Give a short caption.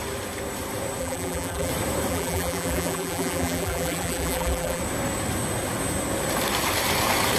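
Two-shaft LDPE film shredder running steadily, its interlocking cutter discs tearing plastic film bags into flakes.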